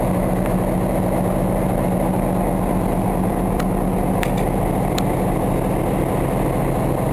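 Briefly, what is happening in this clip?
EMD SW7 switcher locomotive's 12-cylinder 567 diesel engine idling steadily.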